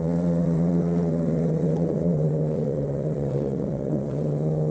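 Nissan Navara PRO-4X's 2.3-litre twin-turbo diesel four-cylinder pulling steadily under load as the ute climbs a loose dirt hill, its engine note holding nearly level with a slight dip about halfway through.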